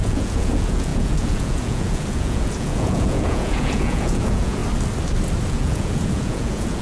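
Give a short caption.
Thunderstorm: steady rain with several rolls of low thunder rumbling in and fading.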